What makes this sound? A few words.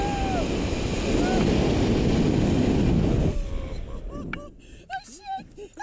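wind noise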